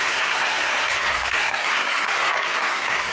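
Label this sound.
audience applause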